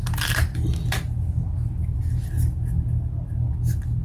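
Small plastic packet crinkling and tearing as it is pulled open by hand, with a sharp crackle about half a second in and a shorter one half a second later, then faint rustling.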